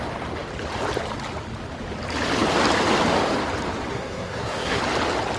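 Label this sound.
ocean waves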